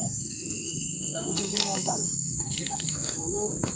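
A steady, high-pitched chorus of insects, with faint voices and a few soft knocks underneath.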